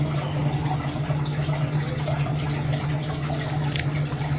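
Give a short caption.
Fire hose spraying water on a burning minivan: a steady hiss over a low, steady hum.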